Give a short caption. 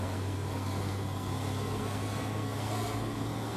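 Suzuki Bandit's inline-four motorcycle engine running at steady low revs, heard from the rider's helmet, over a steady rush of wind and wet-road noise.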